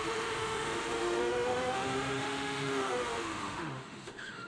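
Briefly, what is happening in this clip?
Simson Star moped's 50 cc two-stroke single-cylinder engine held at high, steady revs while the rear tyre spins in a burnout.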